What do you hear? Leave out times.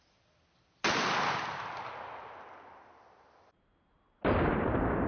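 12-gauge shotgun firing 2¾-inch 00 buckshot.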